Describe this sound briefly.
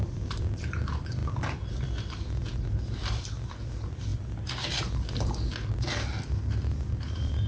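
Close-up mouth sounds of eating wet red clay paste by the spoonful: sticky chewing and lip smacking with many sharp, irregular mouth clicks, and a metal spoon scraping in a plastic tub.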